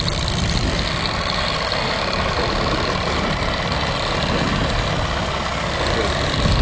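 Boat motor running steadily at trolling speed, a low rumble with a faint steady whine above it.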